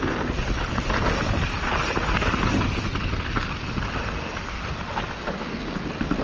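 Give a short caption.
Mountain bike descending a rocky dirt trail at speed: knobby tyres crunching over dirt and stones, and the bike knocking and rattling over rocks and roots, with a steady rumble of wind on the microphone.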